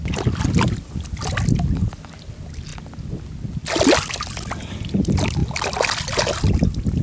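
A grouper splashing in shallow seawater as it is released from a lip grip, the splashing starting about three and a half seconds in, with wind buffeting the microphone throughout.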